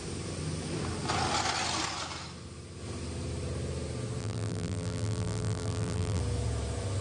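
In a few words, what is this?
engine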